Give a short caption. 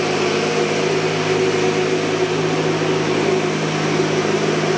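Steady drone of a ship's engine-room machinery running: a constant loud hum with several fixed tones over a noisy haze.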